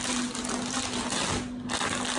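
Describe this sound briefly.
Thin plastic wrap rustling and crinkling in irregular bursts as a laptop is slid out of its protective plastic bag.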